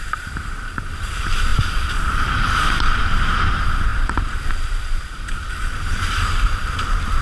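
Skis sliding downhill over snow with wind rushing over the microphone, a steady low rumble and hiss that gets louder after about a second. Two sharp clicks about three and four seconds in.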